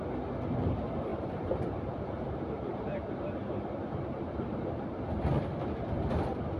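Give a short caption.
Double-decker bus interior heard from the upper deck: steady engine and road rumble, with occasional knocks and rattles.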